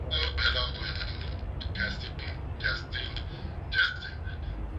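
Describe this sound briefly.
Outdoor ambience: a steady low rumble with about eight short, harsh, high-pitched bird squawks scattered through it.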